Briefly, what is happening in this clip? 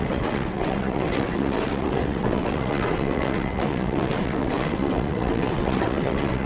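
R188 subway train running on rails with a steady rumble.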